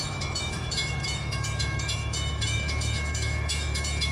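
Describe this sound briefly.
Mechanical railroad crossing bell ringing with fast, even strokes, a metallic ring that keeps going without a break.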